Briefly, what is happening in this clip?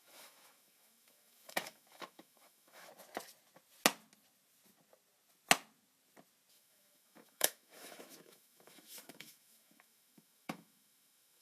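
Hard plastic toy playset case (Matchbox Auto Center Pop Up Adventure Set) being handled while closed: about five sharp plastic clicks and snaps, spread out, with light scraping and rattling between them.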